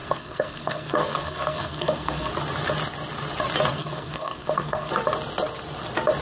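Eggs frying in hot oil in a non-stick kadai, sizzling steadily, while a spatula stirs and scrapes them around the pan in quick, irregular strokes.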